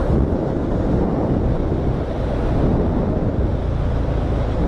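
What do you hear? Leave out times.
Heavy wind noise buffeting the microphone over an Indian FTR1200's V-twin engine at road speed.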